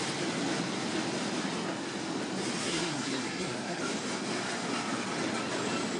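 Freight train of covered hopper cars rolling past: a steady rumble and clatter of steel wheels on the rails. Faint high wheel squeal creeps in from a little past halfway.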